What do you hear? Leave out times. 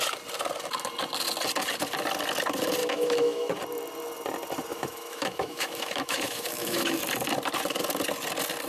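A stiff brush scrubbing the orange plastic guard and housing of a Stihl FS38 string trimmer in a parts-washer tub of sudsy degreaser. There are quick, repeated scratchy strokes and knocks of plastic against the tub.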